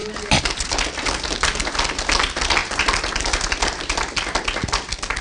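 Small audience applauding: many overlapping hand claps, starting together and going on steadily.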